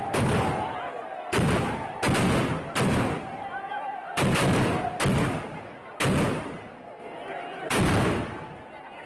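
Firecrackers going off: about ten loud, irregularly spaced bangs, each with a long echoing tail, over the din of a large crowd.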